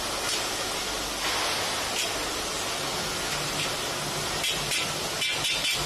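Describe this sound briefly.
Slotted steel shelving uprights and beams being handled and set together: scattered short metal clanks and knocks, with a quick run of them late on, over a steady background noise.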